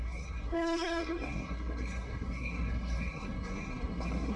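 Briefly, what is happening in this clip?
A train sounds its horn in the grade-crossing pattern: two long blasts, a short one.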